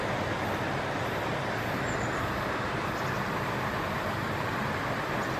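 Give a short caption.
Steady rushing of a stream's flowing water.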